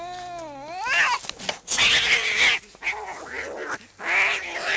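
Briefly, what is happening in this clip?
Two cats caterwauling at each other in a standoff: a string of long, wavering yowls that rise and fall in pitch, with short gaps between them.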